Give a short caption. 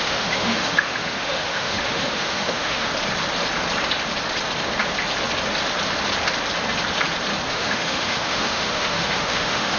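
Steady rain falling on a wet paved street, an even hiss flecked with the patter of single drops splashing.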